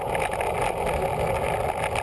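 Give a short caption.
Steady roar of wind on a camera riding on a road bike at over 20 mph, with a low rumble under it and only a couple of brief dips.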